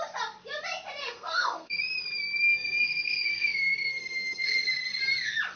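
A girl's high-pitched voice calling out, then a long shrill scream held on one steady pitch for about four seconds that sinks slightly and drops away at the end.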